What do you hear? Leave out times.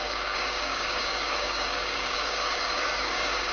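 AMA 714B mini lathe running under a steady whine while its tool takes a light 0.1 mm turning cut on a brass bar.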